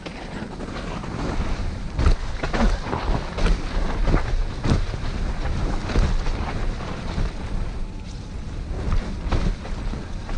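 Mountain bike descending a rough dirt trail: wind rushing over the microphone and tyres rumbling over the ground, with frequent knocks and rattles as the bike hits bumps. It grows louder about one and a half seconds in as the speed picks up.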